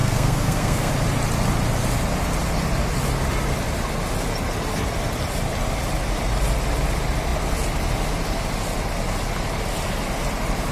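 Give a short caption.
Road traffic passing on a wet road, with tyre hiss and engine noise.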